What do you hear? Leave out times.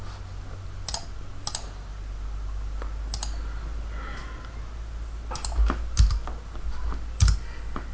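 Irregularly spaced clicks of a computer mouse and keyboard as software is operated, over a faint steady low hum.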